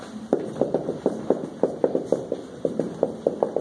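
A quick, uneven run of light taps, about six a second, beginning about half a second in.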